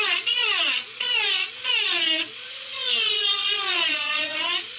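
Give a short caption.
Grobet Marathon micromotor handpiece with a carving bit cutting into a wood block: a high whine that sags and recovers over and over as the bit is pressed hard into the wood, with a rasping hiss from the cut.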